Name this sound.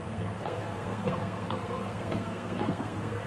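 clicks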